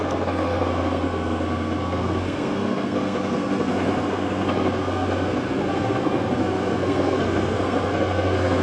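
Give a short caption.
Diesel engine of a small crawler bulldozer running steadily as it works down a dirt track.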